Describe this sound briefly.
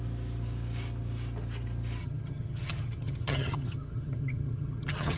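Rabbit eating shredded greens.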